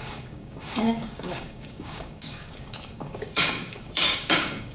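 Metal spoons and forks clinking and scraping against ceramic dinner plates as people eat. There is a sharp clink about two seconds in and several more near the end, with a brief murmur of voice about half a second in.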